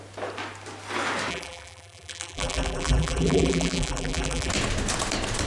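Computer keyboards being typed on by several people: a fast, irregular clatter of key clicks that starts abruptly about two seconds in. Before that there are only a few faint soft sounds.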